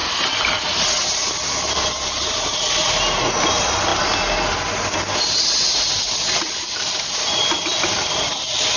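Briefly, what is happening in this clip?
Automatic double-sided bottle labeling machine running: conveyor, rotary bottle table and label applicators give a steady hissing machine noise, with a thin high-pitched whine that comes and goes.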